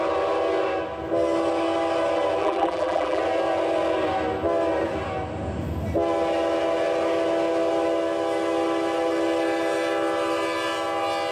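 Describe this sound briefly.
Horn of a CSX SD40-2 diesel locomotive sounding several long blasts for a road grade crossing.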